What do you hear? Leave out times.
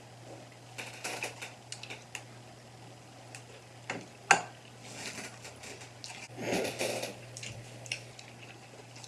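Close-up eating sounds: chewing, lip smacking and small wet clicks from mouths and fingers over a steady low hum.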